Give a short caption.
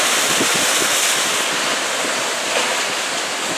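Heavy typhoon-swell surf breaking and washing over shoreline rocks, a steady rushing hiss. Wind rumbles on the microphone at times.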